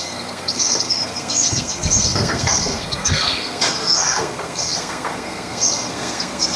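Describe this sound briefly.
Outdoor birdsong: several small birds singing and chirping throughout, a busy mix of short high notes and rapid trills.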